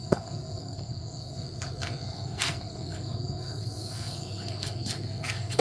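Steady, faint high-pitched insect trilling, like crickets, with a few light clicks and knocks from handling.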